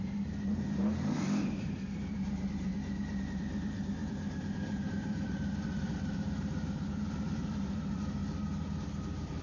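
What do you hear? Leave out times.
Car engine running through an exhaust fitted with a 4-inch cutout, idling steadily.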